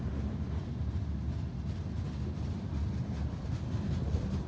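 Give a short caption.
Canadian Pacific freight train's boxcars and tank cars rolling past, a steady rumble with wheels clicking over rail joints.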